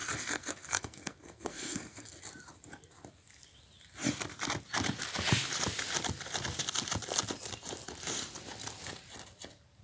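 Wire fox terrier digging in soil: fast scratching and scraping of its front paws, with dirt and grit scattering. It comes in spells, easing off about three and a half seconds in and again near the end.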